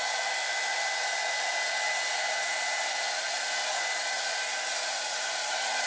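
Nicky Clarke hand-held hair dryer running steadily on its cool setting, a rushing hiss of air with a thin steady motor whine, blowing through hair; it gets a little louder near the end.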